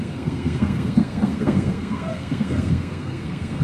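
Kutojaya Selatan passenger train running, a steady low rumble with irregular clatter from the wheels on the track.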